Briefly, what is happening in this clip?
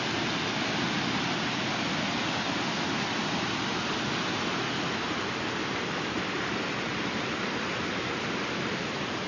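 Mountain waterfall cascading down a rocky channel: a steady, loud rush of falling water.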